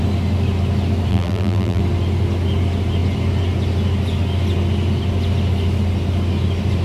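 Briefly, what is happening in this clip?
Core board paper machine running: a loud, steady mechanical drone with a strong low hum and several steady tones from its rolls and drives, with faint short high-pitched squeaks scattered through.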